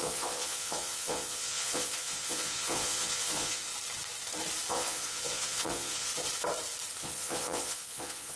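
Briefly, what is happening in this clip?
Sliced onions frying in hot oil with cumin seeds in a pan, sizzling steadily, with frequent short scrapes and clicks as they are stirred.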